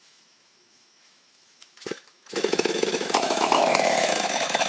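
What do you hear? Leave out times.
A row of sharp knocks.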